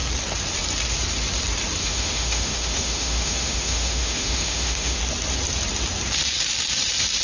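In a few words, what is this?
grilling chicken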